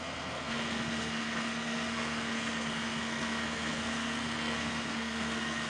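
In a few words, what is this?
vehicle engine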